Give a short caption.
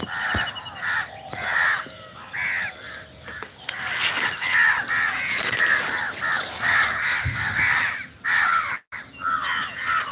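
Crows cawing over and over, with several birds calling across each other and a few faint higher chirps.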